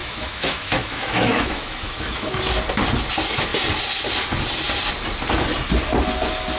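Cardboard packaging and a plastic bag being handled: rustling and crinkling, louder from about two and a half to five seconds in, with a few light knocks of cardboard against the bench.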